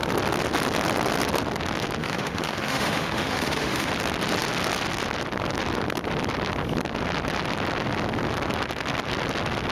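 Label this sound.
motorcycle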